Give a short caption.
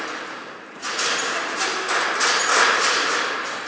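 Irregular running footfalls of a dog and its handler on an agility mat, mixed with indistinct spoken words.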